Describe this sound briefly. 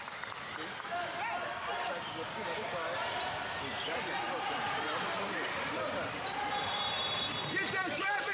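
Youth basketball game in a large gym: a basketball being dribbled on the hardwood floor under steady, indistinct shouting and chatter from players and spectators, with a couple of brief high squeaks.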